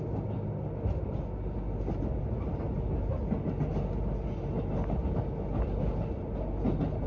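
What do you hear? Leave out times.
Diesel railcar running, heard from inside the car.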